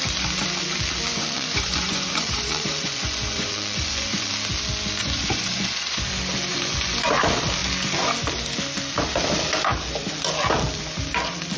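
Broccoli, onion and garlic sizzling in butter and olive oil in a frying pan while a wooden spoon stirs them. From about seven and a half seconds in, the stirring gets brisker, with sharp knocks and scrapes of the spoon against the pan.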